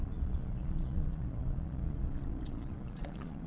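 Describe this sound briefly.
Creek water running, with a steady low hum beneath it and a few faint clicks.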